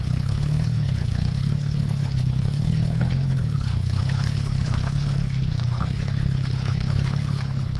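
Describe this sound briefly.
Vehicle engine running steadily as the car rolls slowly over uneven ground, with scattered light knocks and clatter from the front suspension. The knocking is the sign of worn control-arm bushings, worn so far that metal hits metal.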